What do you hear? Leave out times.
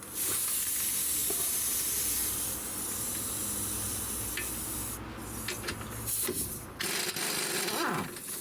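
Pneumatic impact wrench running on the caliper bracket bolts of a car's front hub.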